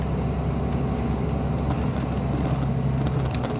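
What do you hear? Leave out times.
2011 Orion VII 3G bus under way, its Cummins ISL9 inline-six diesel and ZF Ecolife automatic transmission running steadily, heard from inside the cabin. Scattered short clicks and rattles come through over the steady engine sound.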